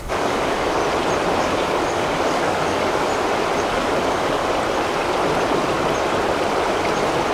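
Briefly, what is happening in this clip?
Running stream water: a low rushing with small splashes and drips.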